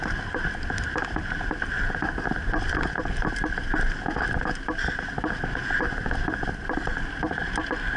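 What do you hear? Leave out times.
Mountain bike riding over a dirt trail, with continual clatter and rattling of the bike and handlebar-mounted camera over the bumps and the tyres rolling on the dirt.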